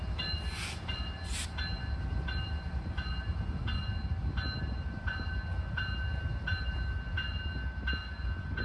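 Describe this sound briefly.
Three GE diesel-electric locomotives, two AC4400CWs and an ET44AC, running light past at close range: a heavy steady engine rumble with wheels clicking over the rail joints.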